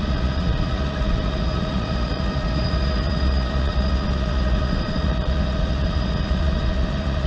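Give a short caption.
Bell 206B3 JetRanger helicopter in steady flight, heard from inside the cabin: the constant whine of its Allison 250 turboshaft engine over a low rumble of rotor and airflow.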